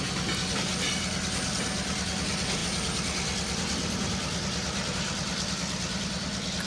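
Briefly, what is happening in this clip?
Diesel locomotives' multi-chime air horn sounding as they pass.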